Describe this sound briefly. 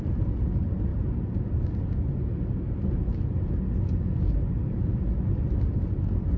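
Car engine and tyre rumble heard from inside the cabin as the car pulls away from a stop.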